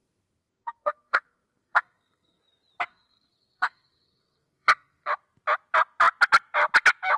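Turkey call worked loudly in imitation of a hen, meant to make a gobbler answer: a few sharp single notes spaced about a second apart, then about halfway through a fast, quickening string of notes.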